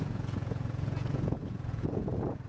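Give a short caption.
Small motorbike engine running steadily close by.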